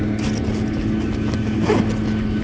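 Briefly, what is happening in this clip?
A motor running steadily with a constant low hum, and scattered light clicks over it.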